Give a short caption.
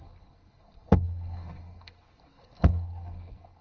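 Canoe paddle strokes knocking against the canoe's side in a steady rhythm.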